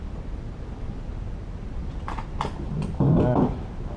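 Hand stapler tacking vinyl upholstery pieces together: a few light clicks, then two loud sharp clacks about a third of a second apart near the end.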